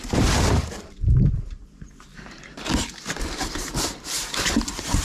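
Handling of packaging and plastic shaker cups being unpacked from a cardboard box: scattered knocks and thumps, then a rush of rustling near the end.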